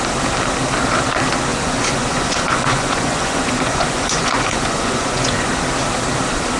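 Clear plastic binder pocket pages crinkling and clicking a few times as a hand handles the sleeved trading cards, the clicks bunched in the middle, over a steady low hum.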